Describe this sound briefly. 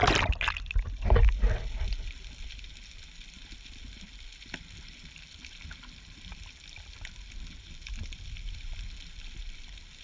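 Muffled water sound heard by an action camera underwater.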